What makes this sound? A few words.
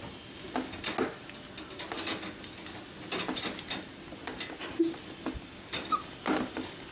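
dog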